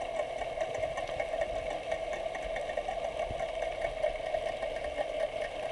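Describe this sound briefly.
Steady mechanical drone heard underwater.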